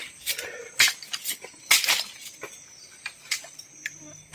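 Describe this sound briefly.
Sharp cracks of woody asam payak palm stems being struck and broken.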